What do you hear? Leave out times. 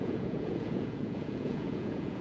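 Steady, loud drone of an Airbus A400M's four turboprop engines as the aircraft climbs away after takeoff.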